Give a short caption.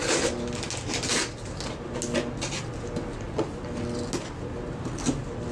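A cardboard shipping box being opened by hand: irregular taps, scratches and rustles as fingers pick and pull at its sealed flap.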